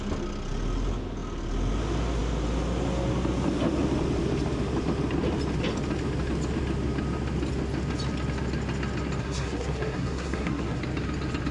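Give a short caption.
Bulldozer's diesel engine running steadily under load while it pushes a root rake, with occasional clanks.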